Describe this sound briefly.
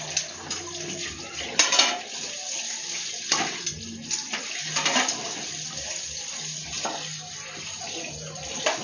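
Kitchen tap running into a sink as things are washed, with several sharp clinks and clatters of dishes or utensils.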